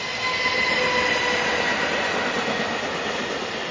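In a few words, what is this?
freight train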